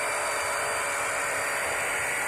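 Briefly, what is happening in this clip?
Small 12-volt electric oil pump running, its motor giving a steady whine.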